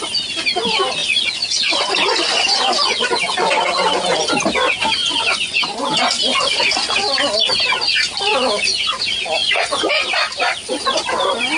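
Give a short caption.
A flock of Indonesian village chickens (ayam kampung) clucking steadily while they feed, with many overlapping short calls and scattered sharp knocks.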